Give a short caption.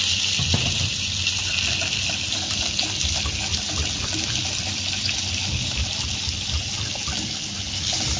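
Steady hiss of a chicken breast sizzling on a grill pan. Over it, faint light clicks of a wire whisk against a glass bowl as an olive-oil and lemon dressing is beaten.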